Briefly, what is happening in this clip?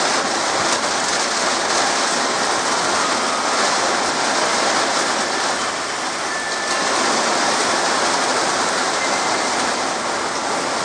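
Heavy rain pouring down in a steady, dense rush.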